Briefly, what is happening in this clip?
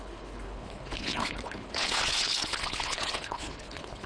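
Pool water splashing and sloshing as a swimming dog lunges and bites at a skimmer net on a pole.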